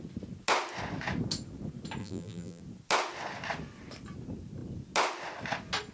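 Three shots from a Kimber Ultra Carry 1911 pistol in .45 ACP, the first about half a second in, the next two roughly two and a half and two seconds apart, each followed by a short echo.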